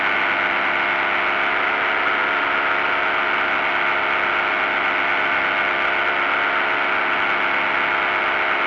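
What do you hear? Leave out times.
Paramotor engine and propeller running steadily at cruise power in flight: a loud, even engine tone that holds the same pitch throughout, with rushing air beneath it.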